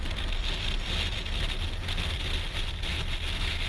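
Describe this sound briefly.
Wind rushing over a helmet-mounted microphone, with the 645 cc V-twin of a Suzuki V-Strom DL650XT motorcycle running underneath.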